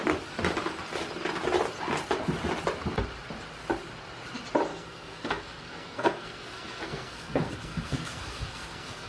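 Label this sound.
goat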